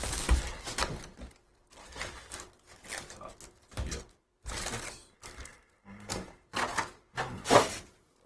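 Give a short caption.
Crinkling and tearing of wrapping as a trading-card hobby box is opened and its foil card packs are handled.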